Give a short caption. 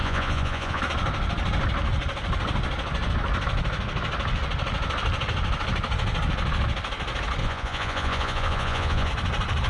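15-inch gauge steam locomotive Bure Valley Railway No. 8 working hard with a heavy train of about a dozen coaches: a steady, continuous exhaust and running noise throughout.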